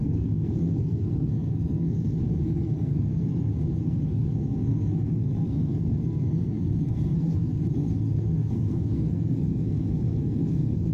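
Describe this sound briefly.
Boeing 777-200 cabin noise in flight after takeoff: a steady, deep roar of the engines and the rushing airflow, unchanging throughout.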